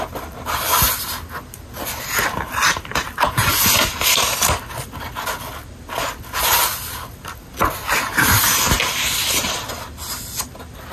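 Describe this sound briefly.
Pages of a glossy album photobook being turned by hand.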